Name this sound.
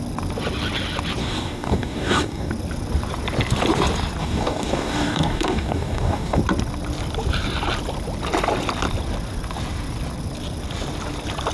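kayak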